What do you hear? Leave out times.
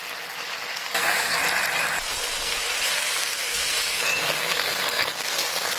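Chicken drumsticks and garlic cloves simmering in a bubbling soy-ketchup sauce in a frying pan: a steady sizzling hiss that jumps in level a few times.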